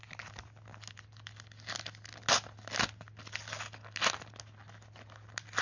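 Plastic wrapper of a Panini Premier League trading card pack being torn open and crinkled by hand: irregular crackles and rips, the sharpest ones in the second half.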